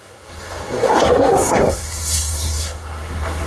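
Honda N-Van side doors being shut: a short rumble of the door moving, with two clunks of the latch about a second in, then a faint hiss.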